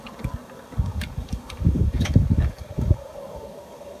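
Low, uneven rumbling on the microphone that comes and goes, with a few light clicks.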